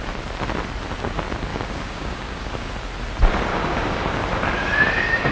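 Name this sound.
handling noise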